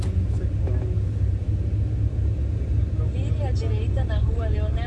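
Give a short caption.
Low, steady engine and road rumble of a vehicle pulling away from near standstill and picking up speed, heard from inside the vehicle.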